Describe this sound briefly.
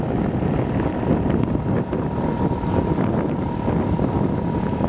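Motorbike engine running while riding uphill, heavily buffeted by wind noise on the microphone; the sound stays steady throughout.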